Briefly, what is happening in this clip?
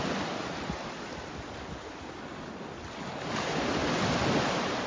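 Sea waves washing onto the shore.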